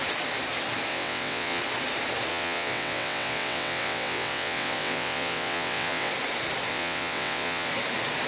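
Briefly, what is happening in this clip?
Water spilling steadily from a stone-clad wall water feature into a plunge pool: a continuous, even splashing rush.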